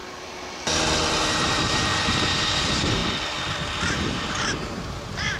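A steady rushing noise, like an engine or wind, starts abruptly a little over half a second in and stays loud. From about two-thirds of the way in, a bird gives four short, harsh calls.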